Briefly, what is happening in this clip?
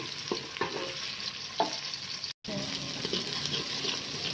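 Sliced onions sizzling as they brown in hot ghee in a large metal pot, stirred continuously with a metal ladle that clicks and scrapes against the pot now and then.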